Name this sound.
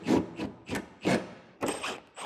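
cordless ratchet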